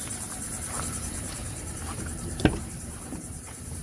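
GMC Savana van idling with its drive belt squealing, the squeal caused by water that got on the belt in the wash, which the owner expects to stop once it dries. A sharp click about two-thirds of the way in, and another near the end, as the driver's door is opened.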